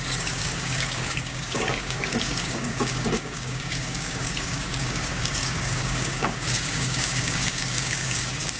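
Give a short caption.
Floured kyusen wrasse frying in oil at about 160 °C in a frying pan, a steady sizzle. A steady low hum runs underneath, with a few light clicks.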